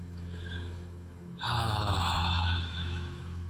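A man's long, voiced sigh, an audible exhale of about a second, starting about one and a half seconds in, over a faint steady hum.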